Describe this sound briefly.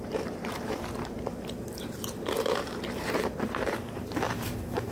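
Handling noises from a clear plastic food container of chips topped with cheese slices: irregular knocks and crunchy rustles as it is picked up, shifted and set into a microwave.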